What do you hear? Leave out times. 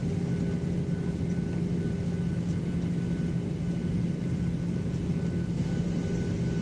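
Steady engine and air drone inside a jet airliner's cabin, heard at a window seat beside its turbofan engine during the descent to land, with an even hum under it.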